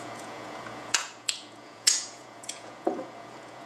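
Takeout food containers, plastic cutlery and a small bottle being handled at a table: a handful of sharp clicks and light clatters, about six in three seconds.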